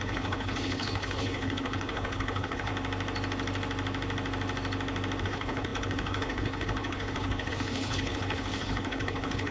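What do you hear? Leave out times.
Film projector running: a steady mechanical hum and rattle from its motor and shutter mechanism, with a few faint ticks.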